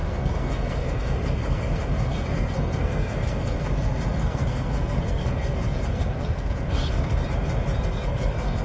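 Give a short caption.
Two Canadian National GP38-2 diesel locomotives at low throttle, their non-turbocharged EMD 645 two-stroke V16 engines chugging with a steady, rapid beat over a deep rumble as the units crawl along.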